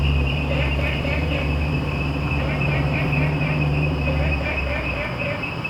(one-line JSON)
{"title": "TaoMi Li., 綠屋民宿桃米里 - Late at night", "date": "2015-04-28 23:22:00", "description": "Frogs chirping, at the Hostel, Sound of insects, Late at night, In the parking lot\nZoom H2n MS+XY", "latitude": "23.94", "longitude": "120.92", "altitude": "503", "timezone": "Asia/Taipei"}